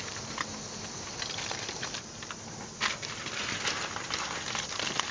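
Aluminium foil being crimped and folded by hand, with irregular crinkling and crackling, as the edges of a foil packet are pressed shut.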